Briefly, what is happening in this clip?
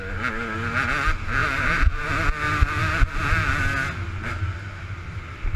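KTM 200 EXC's two-stroke single-cylinder engine being ridden hard, the revs rising and falling through throttle and gear changes, with wind rumble on the on-board microphone.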